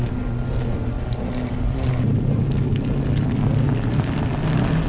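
Electric unicycle riding along a wet road: a steady low hum and rumble with tyre noise.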